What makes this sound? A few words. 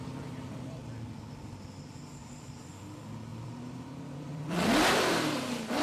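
car engine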